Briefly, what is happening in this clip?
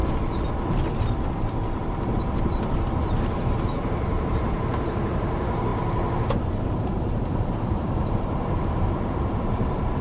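A large truck's diesel engine and tyre noise, heard from inside the cab as it drives at speed.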